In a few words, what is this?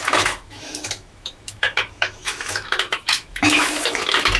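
water balloon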